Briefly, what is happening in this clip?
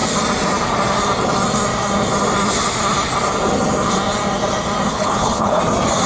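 Gas torch flame hissing steadily as it heats a two-stroke motorcycle exhaust pipe to burn out carbon deposits.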